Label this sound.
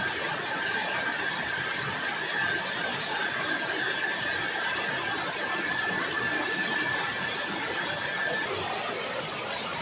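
whine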